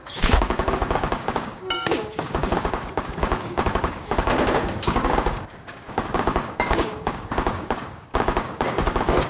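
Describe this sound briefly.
Film battle sound: automatic rifle and machine-gun fire, long stretches of rapid shots.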